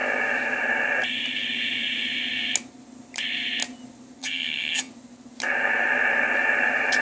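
Icom HF/6 m transceiver's speaker hissing with receiver band noise on 6 metres. The hiss changes tone about a second in, then cuts out three times for about half a second, with a sharp click at each cut, as the set is switched briefly into transmit for the SWR check.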